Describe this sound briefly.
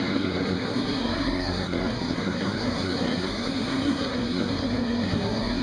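Several racing go-kart engines running hard together, their pitch rising and falling as the karts accelerate, lift for corners and pass.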